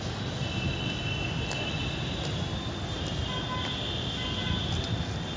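Outdoor city background: a steady low rumble with thin, high-pitched tones held above it.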